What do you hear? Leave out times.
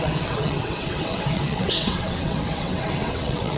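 Pneumatic cylinders and air lines on a high-frequency welding machine venting compressed air.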